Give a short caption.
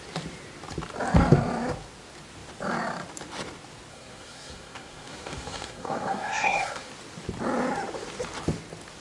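Norwegian Forest Cat kittens mewing: about four short high mews.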